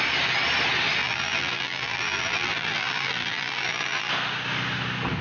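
A tool working: a loud, hissing rasp that swells and eases in a repeating stroke about every 0.7 seconds, tailing off near the end.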